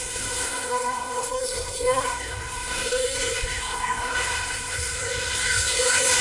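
Brushless electric motor and 6045 propeller of a foam delta-wing RC plane buzzing steadily in flight, an even whine that holds one pitch.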